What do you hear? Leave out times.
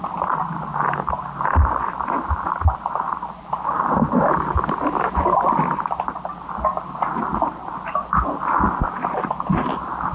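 Muffled underwater sound recorded by a GoPro in its waterproof housing: a dull gurgling wash of water, broken by frequent irregular knocks and clicks.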